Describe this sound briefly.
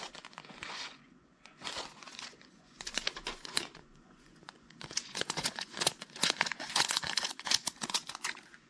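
Thin clear plastic crinkling and rustling as it is handled: the protective film over a diamond-painting canvas and a small plastic bag of drills.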